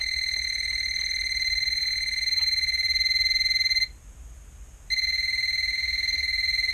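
Non-contact voltage tester pen held next to a ceiling light's wire, sounding a steady high-pitched beep that signals the wire is still live. The tone breaks off for about a second midway and then resumes.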